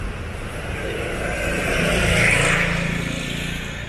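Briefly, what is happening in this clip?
City street traffic: a steady rumble of road vehicles, with cars swelling louder as they pass several times.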